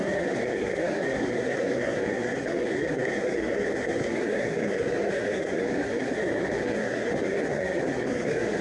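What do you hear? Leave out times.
Water pouring from the notch of a concrete erosion-control dam into a plunge pool, a steady rushing roar of falling water.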